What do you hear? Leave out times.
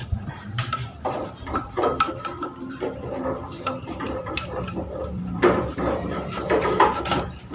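Irregular light clicks, taps and rattles as thin cage bars are handled and fitted into a wooden bird-cage frame, with some rubbing of rods against the wood.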